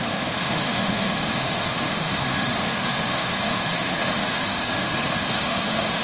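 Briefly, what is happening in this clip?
Eurocopter EC135-P2 helicopter running steadily, its twin Pratt & Whitney PW206B2 turboshaft engines giving a constant rushing noise with a steady high-pitched turbine whine on top.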